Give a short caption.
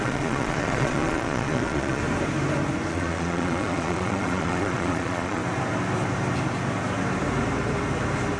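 City bus running, heard from inside the cabin: a steady engine and road drone whose engine note shifts pitch a few times.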